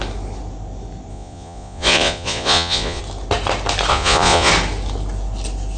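Blu-ray cases and their packaging being handled: after a quiet start, a run of crinkles and sharp plastic clicks for about three seconds.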